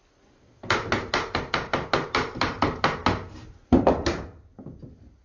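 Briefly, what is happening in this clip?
Hammer striking wood.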